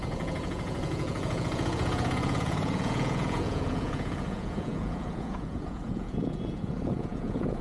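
Ford Ikon sedan's engine running as the car crawls slowly along a rough lane, its note swelling about two to three seconds in and then easing off. Rough crackling noise joins it near the end.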